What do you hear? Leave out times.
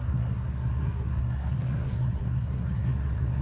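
Steady outdoor background noise.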